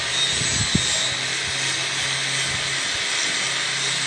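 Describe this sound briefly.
Angle grinder working rust off a steel pipe: a steady abrasive grinding hiss with the motor's hum underneath, the pitch and load shifting a little as the tool is moved along the pipe.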